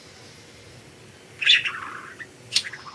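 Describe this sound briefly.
Budgerigars chirping.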